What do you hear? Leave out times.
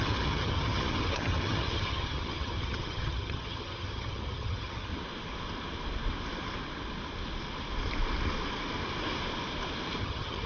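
Whitewater rapids rushing and churning around a kayak, heard from the cockpit, with water splashing against the boat. A few heavy splashes hit with a thump.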